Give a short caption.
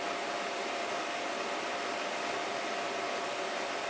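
A Super 8 film projector running: a steady mechanical whir with a constant high hum held at one pitch.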